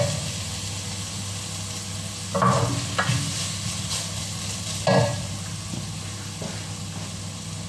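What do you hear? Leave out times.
Vegetables sautéing in hot oil in a metal pot, sizzling steadily.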